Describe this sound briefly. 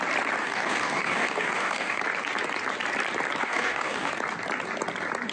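Audience applauding, many hands clapping together.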